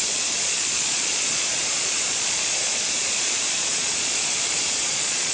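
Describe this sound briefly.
Rebuilt Bulleid Battle of Britain class Pacific 34053 Sir Keith Park with its cylinder drain cocks open, steam jetting out in one loud, steady hiss as condensed water is cleared from the cylinders before it starts away.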